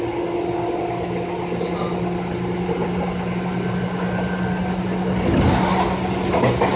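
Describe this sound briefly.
Seibu 2000 series electric train running, heard from aboard.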